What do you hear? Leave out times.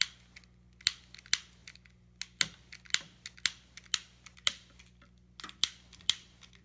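Portable arc source snapping out sparks.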